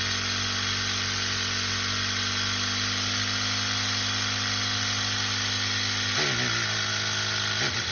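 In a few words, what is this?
model engine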